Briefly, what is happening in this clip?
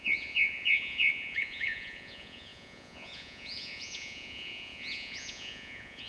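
Small birds chirping and twittering, with several bursts of rapid, loud chirps.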